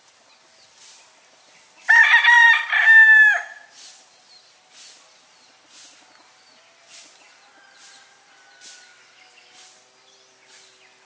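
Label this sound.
rooster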